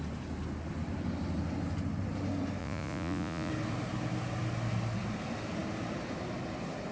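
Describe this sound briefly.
Diesel semi trucks running as they pull past with other traffic: a steady low engine drone that changes pitch as different trucks go by, over road noise.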